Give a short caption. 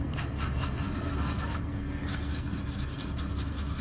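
Bristles of a paintbrush scrubbing back and forth over a hard, glossy plastic model, spreading a liquid protectant: a faint, continuous scratchy rubbing made of quick, irregular strokes.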